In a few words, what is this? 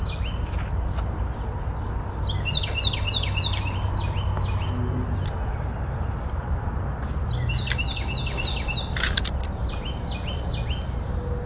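bird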